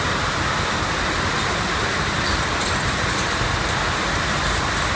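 Steady rushing background noise with no rhythm, with a few faint light ticks.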